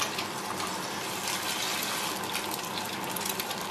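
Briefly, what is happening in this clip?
Eggs frying in hot oil in a frying pan.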